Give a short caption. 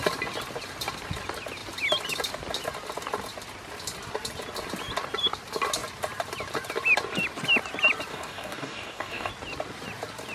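A group of ducklings peeping on and off in short, high chirps while they dabble in a stainless steel bowl, with many sharp clicks and taps from their bills pecking against the metal.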